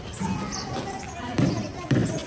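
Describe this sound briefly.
Basketball bouncing on a concrete court.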